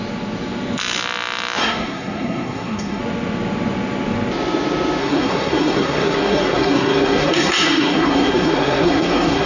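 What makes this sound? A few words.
TIG welder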